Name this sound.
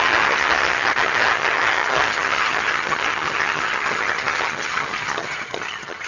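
applause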